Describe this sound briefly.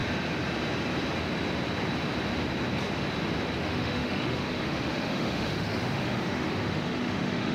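Cotton ginning plant machinery running.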